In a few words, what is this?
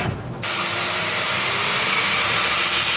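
belt grinder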